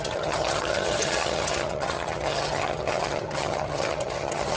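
Rustling and crinkling of paper and plastic packaging being handled, with scattered light taps and clicks, over a steady low electrical hum.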